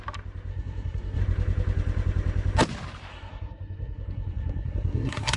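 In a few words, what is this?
rifle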